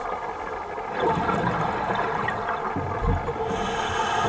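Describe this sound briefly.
Underwater recording of a scuba diver breathing through a regulator.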